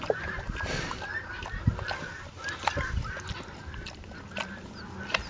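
Birds calling in a rapid, steady chatter, with a few sharp clicks from horse hoof nippers working on a pig's overgrown hoof.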